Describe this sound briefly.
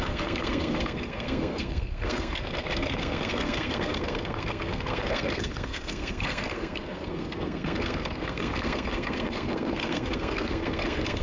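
Mountain bike rolling fast down a dirt trail.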